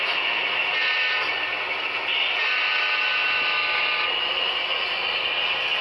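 Sound-equipped HO scale model locomotive's DCC sound decoder sounding its horn through the model's small speaker: a short note about half a second in, then a longer one.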